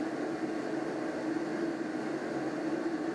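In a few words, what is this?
gas forge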